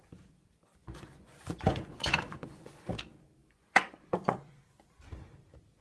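Handling noises as a cedar shoe tree is worked out of a leather penny loafer: rubbing and scraping with several wooden knocks. A sharp knock comes about three and a half seconds in as the tree is set down on the sill, followed by lighter knocks and rustling as the shoe is picked up.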